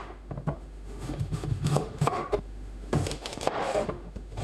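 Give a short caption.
Chef's knife cutting raw parsnips into chunks on a wooden cutting board: irregular knocks of the blade going through the root and striking the board.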